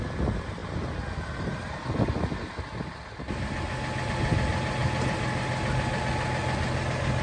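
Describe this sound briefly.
2007 Valtra T190 tractor's diesel engine idling steadily.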